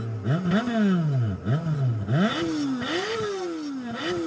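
Rebuilt Toyota Corolla 5A 16-valve EFI petrol engine revved in repeated throttle blips: each one rises quickly in pitch and sinks back more slowly, about seven in a row, the later ones higher.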